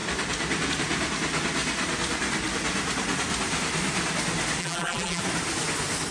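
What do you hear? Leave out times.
NSW 59 class steam locomotive 5917 running through the station at speed with a train of heritage carriages, a fast even beat of steam exhaust over a steady hiss and wheel noise.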